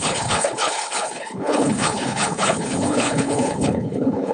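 Rattling chains and clattering from a heavy sand-mould flask being lifted and turned on an overhead chain hoist, with many sharp knocks and loose moulding sand falling.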